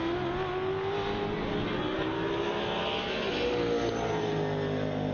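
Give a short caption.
BMW M3 E92 race cars' V8 engines run hard past the track, revving up through the gears and dropping on the lift-offs, the pitch climbing and falling again and again.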